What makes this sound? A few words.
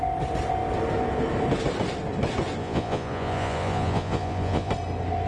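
train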